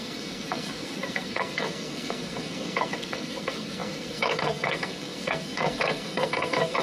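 Cast-iron flange cover clicking and clinking against the steel axle shaft and the gearbox housing as it is slid on and worked into place by hand. The sharp metal clicks come sparsely at first, then thick and fast through the second half.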